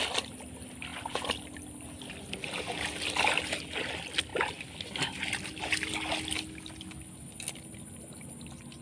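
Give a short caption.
Shallow swamp water sloshing and splashing in irregular bursts as a tajur set-line rod is planted and the spot cleared.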